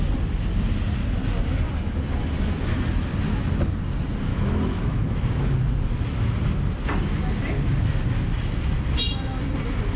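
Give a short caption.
Street ambience: steady traffic noise under a heavy low rumble.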